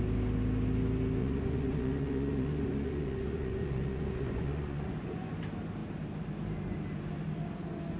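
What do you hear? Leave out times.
The engine and drivetrain of an Alexander Dennis Enviro 400 double-decker bus, heard from the upper deck while the bus is moving.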